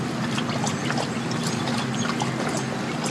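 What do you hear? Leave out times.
Shallow water lapping and trickling softly around a wading dog.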